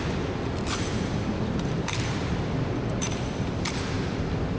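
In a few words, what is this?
rifle drill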